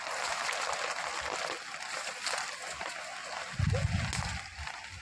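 Footsteps and rustling through dry grass and brush, with many small crackles of dry stalks and one sharp snap about four seconds in. From about three and a half seconds in, low bumping comes in, as from the camera being carried at a walk.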